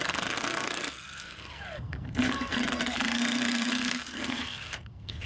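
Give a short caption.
Angle grinder grinding rusty scrap steel in several short stretches, its motor whine rising and falling as the disc bites and spins down.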